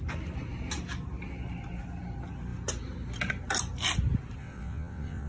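Several scattered light clicks and taps, with a cluster of them a little past the middle and one soft low thud, over a steady low hum.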